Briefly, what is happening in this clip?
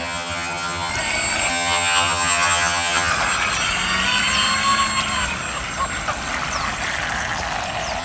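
Radio-controlled model boat's small motor whining, its pitch rising and falling as the throttle changes.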